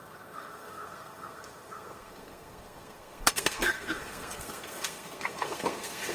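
A sudden sharp crack about three and a half seconds in, then a quick run of clicks and rustles in dry leaf litter as the feral hogs scatter.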